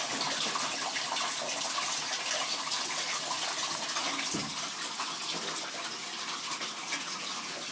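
Water running steadily out of a homemade magnetic vortex purifier's thin outlet tube into a plastic bottle: an even hiss of flowing water that fades slightly over the span.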